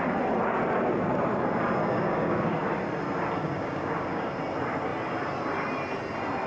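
Jet engine noise of Kawasaki T-4 jet trainers flying by: a broad, steady roar, loudest in the first second and slowly easing off.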